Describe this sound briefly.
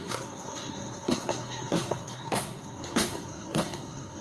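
Crickets chirping steadily.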